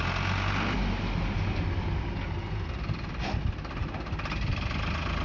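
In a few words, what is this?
backhoe loader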